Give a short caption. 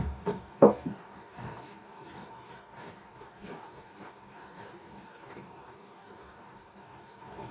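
Handling noise from a clothes iron being worked over fabric: mostly quiet.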